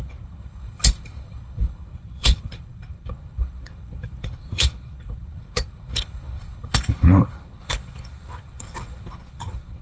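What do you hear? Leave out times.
Small metal clicks, taps and rattles of hand tools and parts being worked inside an airsoft rifle's lower receiver, prying a tangled trigger spring off the front pin.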